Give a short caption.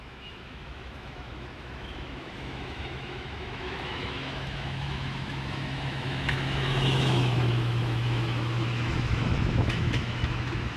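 Diesel engines of Tata cab-chassis trucks driving past.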